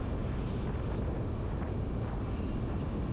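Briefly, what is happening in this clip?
Steady wind rushing over the microphone of a moving Honda scooter, with the scooter's engine and road noise running underneath at an even level.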